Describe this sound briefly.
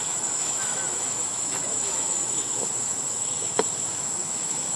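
Steady, high-pitched insect drone.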